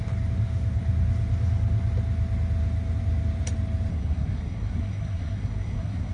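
Steady low rumble of the 285-series Sunrise Seto sleeper train running, heard inside a single compartment, with a faint steady hum over it and one light click about three seconds in.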